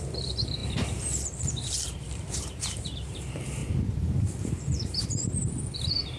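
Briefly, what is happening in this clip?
Small birds chirping in short, high, gliding calls scattered throughout, over a steady low rumble.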